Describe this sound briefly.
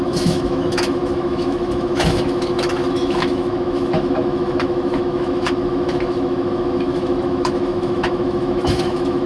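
Steady hum of the space station's ventilation fans and equipment, with one held tone, under scattered clicks and knocks of cargo bags and fittings being handled by hand.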